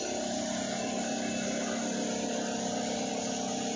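Single-phase electric motor belt-driving a hammer-mill pulverizer, running at steady speed: an even hum with several held notes in it.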